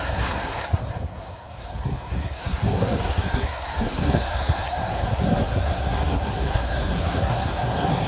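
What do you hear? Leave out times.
Subaru WRX's turbocharged flat-four engine held at high revs in a steady drone while the car drifts, wheels spinning through deep snow.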